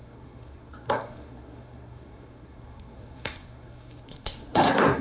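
Hands handling small wires and crimp connectors: a few scattered clicks and rustles, then a louder cluster of two or three sharp clicks near the end.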